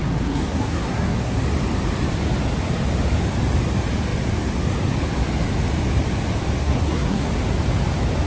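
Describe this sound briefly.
Low road rumble of a car driving, heard from inside the car.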